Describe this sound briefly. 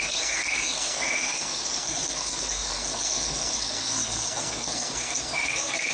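Night chorus of frogs and insects: a steady high insect trill throughout.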